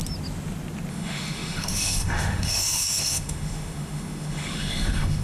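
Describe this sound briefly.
Fishing reel working in short spells while a fish pulls on the line.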